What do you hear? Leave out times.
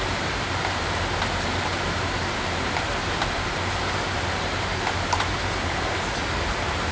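Steady rain hiss with scattered sharp drop ticks, over a low steady hum.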